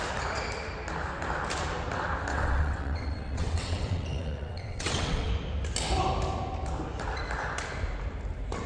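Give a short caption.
Badminton singles rallies: rackets striking the shuttlecock with repeated sharp hits, shoes squeaking and feet thudding on a wooden sports-hall floor, echoing in the large hall, with voices in the background.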